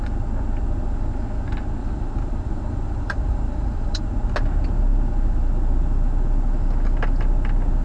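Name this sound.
car engine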